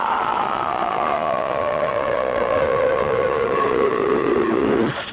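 A loud, noisy drone closing a death metal album track, its tone sliding slowly and steadily down in pitch, then cutting off abruptly at the very end.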